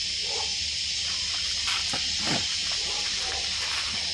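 Insects chirring steadily in a high, even drone, with a few faint clicks and one short low falling sound near the middle.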